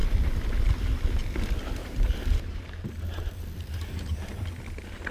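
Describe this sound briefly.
Mountain bike riding over a rough dirt trail: a steady low wind rumble on the microphone over tyre noise, with scattered clicks and knocks as the bike rattles over bumps.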